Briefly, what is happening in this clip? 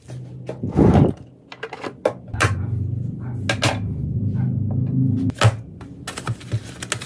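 Hand-work noises from a bicycle build: scattered clicks and taps, rustling, and a few knocks.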